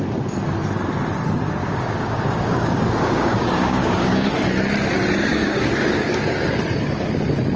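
Steady wind buffeting the microphone, mixed with outdoor traffic noise; a vehicle engine hums a little louder around the middle.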